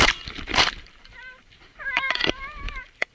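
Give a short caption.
Sharp knocks and scuffs on the dog-mounted camera.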